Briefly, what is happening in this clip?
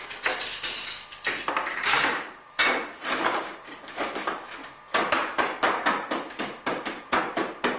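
Irregular sharp wooden knocks and clatter of a cooper setting up oak barrel staves inside a hoop, fitting and knocking them into place to raise a herring barrel.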